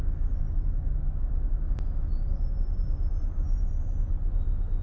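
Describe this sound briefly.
Car driving in city traffic: a steady engine and tyre rumble.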